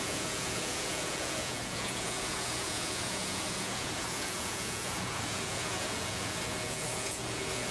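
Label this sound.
sewing machine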